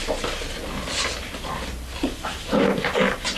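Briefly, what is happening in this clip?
Scissors cutting large sheets of coloured paper, with the paper rustling and crackling as it is handled and turned.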